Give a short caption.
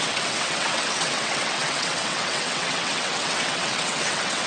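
Steady rain for a sleep-sound track: an even hiss.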